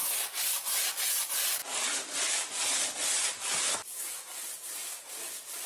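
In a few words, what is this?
sanding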